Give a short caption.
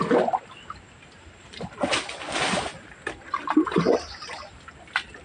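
Muddy water being bailed out of a shallow pool with a small plastic bucket.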